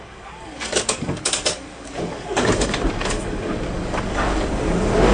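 Inside a car: a handful of sharp clicks about a half to one seconds in, then the car's engine and road noise rise steadily as it pulls away over the level crossing.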